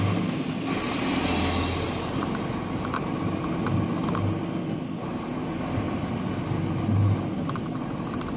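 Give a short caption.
Vehicle engine idling.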